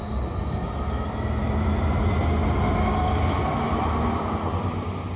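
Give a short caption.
A Freightliner Class 66 diesel locomotive's two-stroke V12 engine running as it approaches and passes.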